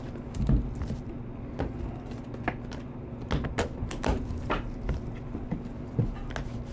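Irregular sharp clicks and taps of trading cards in plastic holders being handled, knocking against each other and the table, over a faint steady hum.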